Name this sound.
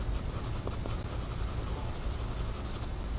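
pencil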